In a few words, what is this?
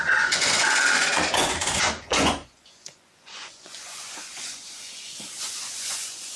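rustling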